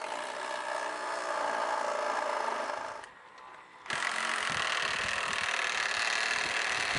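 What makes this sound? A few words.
cordless drill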